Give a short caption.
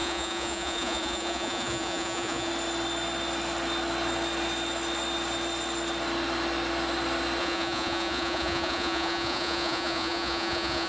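Steady whir and rush of a motor-driven fan or blower, like a vacuum running, with one constant hum and a faint high whine over it.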